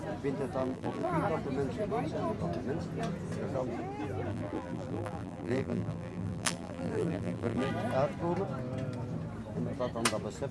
Place de l'Albertine, Bruxelles, Belgique - Ambience before ceremony for the homeless who died on the streets.
A tree was planted 12 years ago to honor the homeless who died on the streets.
Guitar player, conversations.
Un arbre a été planté il y a 12 ans pour rendre hommage aux morts de la rue.
Chaque année la liste de tous ceux qui sont morts dans la rue est lue ici.
Tech Note : Olympus LS5 internal microphones.
Région de Bruxelles-Capitale - Brussels Hoofdstedelijk Gewest, België / Belgique / Belgien, 25 May 2022, ~14:00